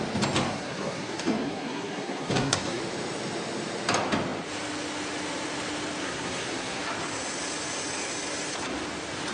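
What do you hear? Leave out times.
Automated factory assembly-line machinery running.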